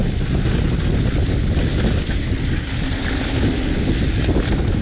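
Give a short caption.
Wind rushing over the microphone of a mountain bike at speed, with the tyres rolling over loose, dusty dirt and scattered clicks and knocks from the bike over bumps.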